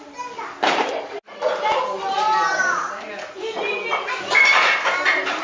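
Young children's voices chattering and calling out, words not clear, with a brief dropout about one and a half seconds in.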